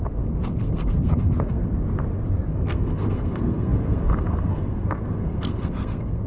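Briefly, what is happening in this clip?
Serrated knife sawing and scraping through anchovy strips on a plastic cutting board, in short irregular strokes and taps, over a steady low rumble.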